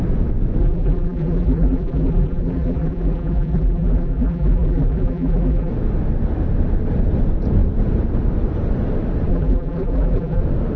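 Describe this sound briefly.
Car cabin noise while cruising on a highway: a steady, loud, low rumble of engine and tyres on the road.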